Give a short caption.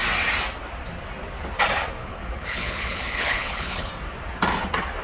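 Kitchen cleaning sounds.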